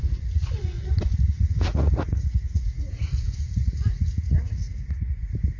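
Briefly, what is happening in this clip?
Bull Terrier puppies playing, with short whines and yips.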